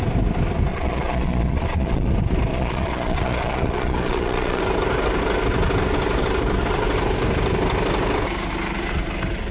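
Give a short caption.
Diesel engine of a Mercedes-Benz Actros 1843 LS truck, a 12.8-litre straight-six, idling steadily.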